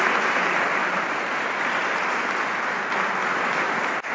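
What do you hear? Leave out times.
Wedding guests applauding.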